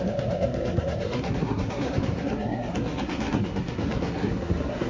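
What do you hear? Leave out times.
Railway train running along the track, a steady rumbling clatter.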